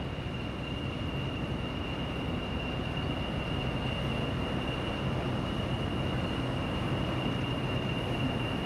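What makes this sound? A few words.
diesel locomotive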